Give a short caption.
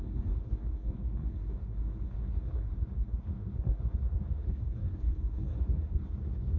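Bus engine and road noise heard from inside the cab while cruising on a highway: a steady low rumble with an even engine hum.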